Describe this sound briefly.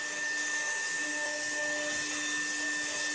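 3-axis CNC router spindle running at high speed while engraving an aluminium plate: a steady high whine over a hiss.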